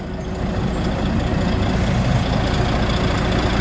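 Volvo D12 inline-six diesel of a heavy truck tractor idling steadily, a low even rumble that grows slightly louder toward the end.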